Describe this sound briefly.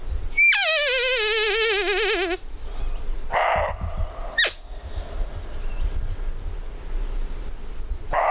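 Roe deer barking: three short hoarse barks.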